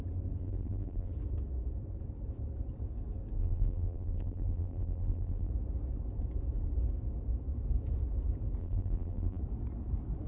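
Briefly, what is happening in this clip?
Cabin noise inside a moving SUV: a steady low road-and-engine rumble, with a few light clicks and knocks now and then.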